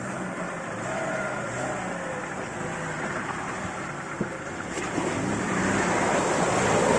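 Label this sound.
car engine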